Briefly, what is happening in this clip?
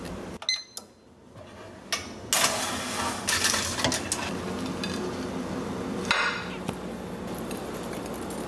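A run of kitchen sounds.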